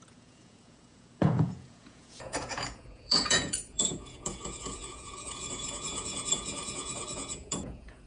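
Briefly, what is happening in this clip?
A glass bottle is set down with a thump and clicks as it is opened.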